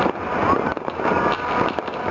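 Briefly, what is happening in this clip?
Many fireworks and firecrackers going off at once: a dense, unbroken crackle of overlapping pops and bangs.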